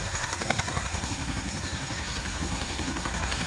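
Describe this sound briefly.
RAF Chinook's tandem rotors and twin turbine engines running close by as it hovers low and settles onto the grass: a loud, steady rotor beat with a thin high turbine whine over it.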